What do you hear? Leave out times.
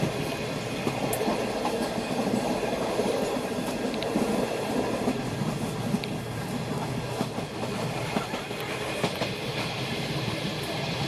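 Passenger train running along the track, heard from inside a coach: a steady rumble and rattle of the wheels on the rails with occasional sharp clicks.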